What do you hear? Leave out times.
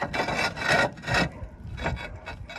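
Cement roof tiles being slid back into place by hand, scraping and knocking against each other in a series of irregular strokes.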